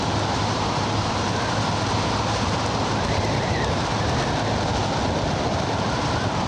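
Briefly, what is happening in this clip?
Wind rushing over the microphone of a moving gas-powered vehicle, over a steady low engine drone.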